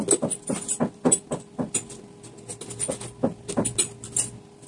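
Iron nails clicking and clinking against one another and the board as they are laid one by one across a base nail, heads alternating, to lock them together: irregular small metallic taps, several a second.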